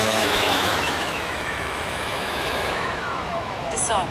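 Cuta-Copter Trident T5K fishing drone's motors humming in flight, a steady multi-toned hum that fades about half a second in, then a thin whine sliding slowly down in pitch as the drone flies out.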